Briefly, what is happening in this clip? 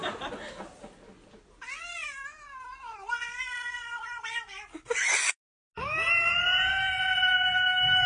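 Cats yowling.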